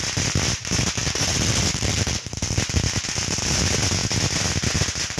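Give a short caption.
Firecrackers and ground fireworks going off nonstop: a dense, loud crackle of rapid pops over a steady high hiss.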